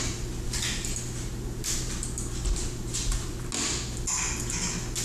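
A few separate clicks of computer keyboard keys, the sharpest a little under four seconds in, over a faint steady low hum.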